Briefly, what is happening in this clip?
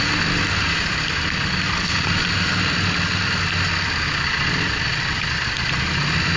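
Harley-Davidson Street 750's V-twin engine running at riding speed.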